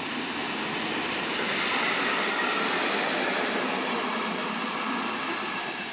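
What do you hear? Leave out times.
Freight train of tank wagons running through the station.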